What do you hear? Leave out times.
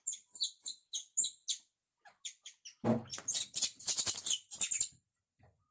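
Baby macaque giving a run of short, high-pitched squeaks and chirping squeals, some sliding down in pitch.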